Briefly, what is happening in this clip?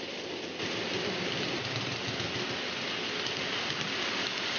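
OO gauge model trains running through a station: a continuous whirring hiss of small wheels on the track and the motors.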